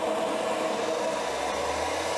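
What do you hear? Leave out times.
A Biltema 200 W combination belt sander and bench grinder runs unloaded, its sanding belt and grinding wheel spinning freely.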